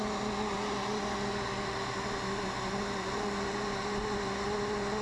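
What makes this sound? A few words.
vacuum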